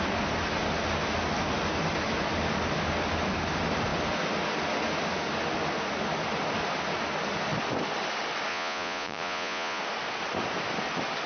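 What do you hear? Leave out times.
Steady rush of the sea and the ship's wake mixed with wind on the microphone, from a moving ship's open deck.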